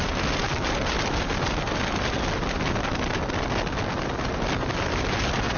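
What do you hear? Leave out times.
Steady rush of wind buffeting a motorcyclist's body-mounted microphone at road speed, with the motorcycle's engine and tyre noise running underneath.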